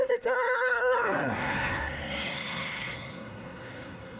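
A man wails a long, high, slightly wavering note that slides down about one and a half seconds in and trails off into a raspy breath.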